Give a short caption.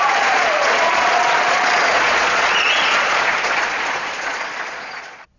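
Audience applauding after a performance.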